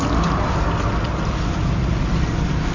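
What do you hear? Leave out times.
Steady low engine rumble, with light splashes and drips of water poured from a plastic bottle over an inflated truck inner tube.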